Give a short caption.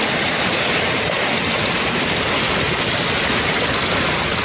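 Water from small waterfalls and cascades rushing over rocks into a creek: a steady, even rush.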